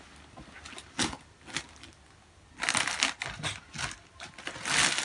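Folded dress fabric being handled and shifted: a few soft taps in the first half, then bouts of rustling and crinkling from about two and a half seconds in.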